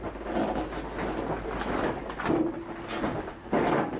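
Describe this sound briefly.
Shuffling and scraping as objects are moved about, with two sharp knocks.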